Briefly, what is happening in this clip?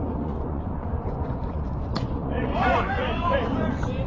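Players and spectators shouting across a floodlit baseball field over a steady low rumble.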